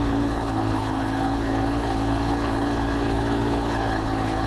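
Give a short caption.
Honda CRF110 pit bike's small single-cylinder four-stroke engine running under load at a nearly steady pitch as the bike pulls through thick sand.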